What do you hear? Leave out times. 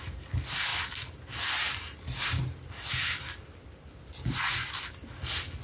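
Hands kneading crumbly corn-flour and polvilho dough in an aluminium bowl.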